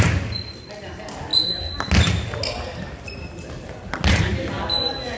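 Badminton hand-fed lob drill on a wooden gym floor: three sharp smacks about two seconds apart as the racket strikes the shuttlecock with a lunging footfall, and short high squeaks of court shoes on the floor between them.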